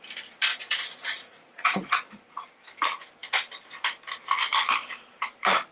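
Irregular run of small clicks and rustles from something being handled, with a sharper, louder click near the end.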